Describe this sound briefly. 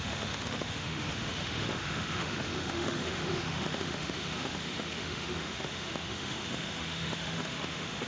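Steady, even hiss of rain-like noise.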